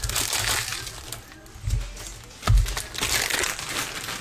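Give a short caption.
Plastic trading-card pack wrapper being torn open and crinkling in the hands, in short bursts.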